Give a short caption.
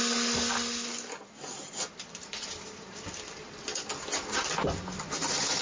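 Table saw running as it rips an oak board.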